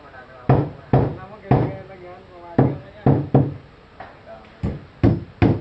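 Hammer blows on wooden formwork boards: about nine sharp strikes in uneven groups of two or three, each with a short ring after it.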